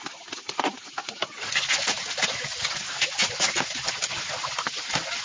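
A knife chopping and scraping the husk off a fresh bamboo shoot: quick, irregular strokes, several a second, after a single knock about a second in. A chicken clucks near the end.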